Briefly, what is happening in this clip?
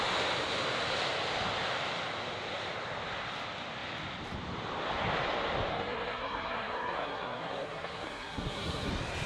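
Jet airliner engines at close range. First an Airbus A320's engines, loud and slowly easing.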